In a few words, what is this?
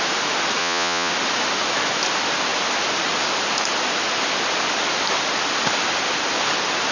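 tent fabric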